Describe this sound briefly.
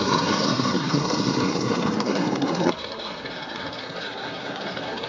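Small-scale 16mm garden railway trains running on the outdoor track, their wheels rumbling and clattering. The sound swells and fades as trains pass close by, with abrupt changes where the shots are cut.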